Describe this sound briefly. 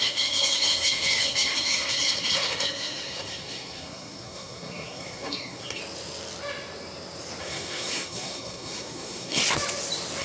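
Forest ambience with animal calls.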